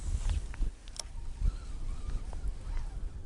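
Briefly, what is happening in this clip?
Wind buffeting the microphone as a low, uneven rumble.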